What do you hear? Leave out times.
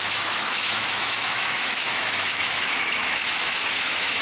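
GAZ Gazelle minibus's turbodiesel engine running as the van drives slowly by, with a steady hiss of tyres on wet mud.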